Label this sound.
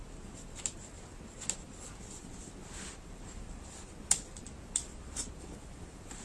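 knitting needles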